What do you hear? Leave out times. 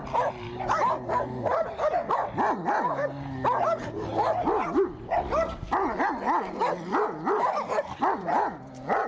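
Guard dog barking at a passing dog from behind its fence, territorial barking.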